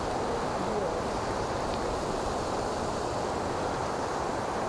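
Fast mountain stream rushing over rocks: a steady, loud wash of white water.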